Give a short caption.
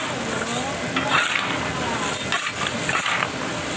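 Chestnuts and hot river sand churning in a large iron roasting pan around a central stirring shaft.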